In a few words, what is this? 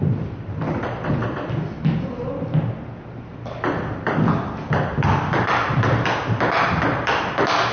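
table tennis ball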